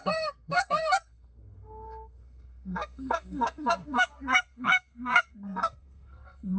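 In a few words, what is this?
goose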